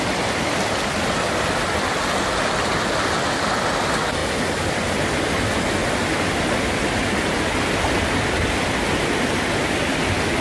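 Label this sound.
stream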